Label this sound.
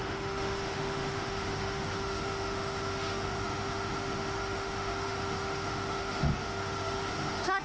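car engine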